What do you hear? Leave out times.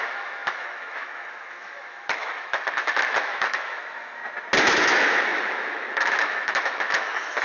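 Fireworks display: aerial shells bursting in rapid volleys of sharp bangs and crackles.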